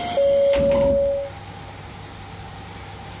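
Two-note falling door-closing chime on a KiHa 40 diesel railcar, followed about half a second in by the thud of the sliding door shutting. After that the railcar's idling diesel engine gives a steady low hum.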